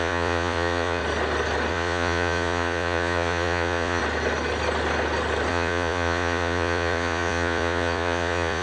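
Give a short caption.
Truck-mounted borewell drilling rig running at work: a loud, steady engine and compressor drone with a deep low hum, holding an even level throughout.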